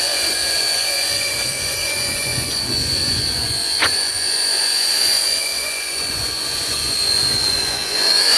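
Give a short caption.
Homemade RC helicopter in flight: a steady high whine from its brushless main motor and rotor.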